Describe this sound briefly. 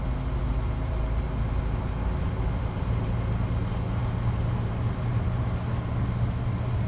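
Diesel engine of a Midland Red BMMO D9 bus running under way, heard from inside the bus. The engine pulls steadily and its pitch climbs a little.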